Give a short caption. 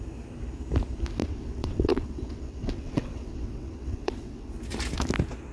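Scattered sharp clicks and scuffs of two kittens play-fighting on concrete.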